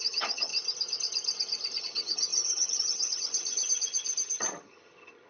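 A long twist drill bit in a tailstock Jacobs chuck is boring into a spinning wood pen blank on the lathe, giving a loud, high-pitched, rapidly warbling squeal. The squeal cuts off abruptly near the end as the bit reaches its marked depth, leaving the lathe's low steady hum.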